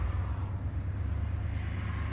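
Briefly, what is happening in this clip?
Chevy C1500 pickup's engine heard from inside the cab while driving.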